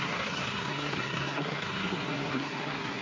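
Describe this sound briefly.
Old portable gasoline generator pull-started: a few short pulls.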